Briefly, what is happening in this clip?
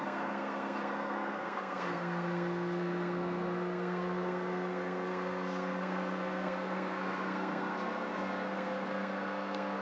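BMW M2's turbocharged straight-six heard from inside the cabin while lapping a track, running at a fairly steady pitch.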